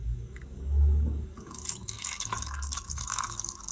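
A low thump about a second in, then water being poured from a kettle into a glass teapot onto a tea bag, starting about one and a half seconds in and running on steadily.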